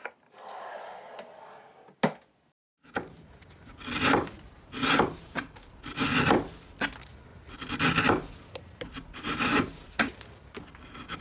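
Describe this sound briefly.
Steel router-bit shanks clicking and knocking as they are dropped into the holes of a wooden storage-drawer insert.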